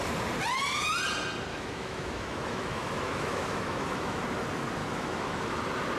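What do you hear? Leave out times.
Road traffic with vehicle engines running.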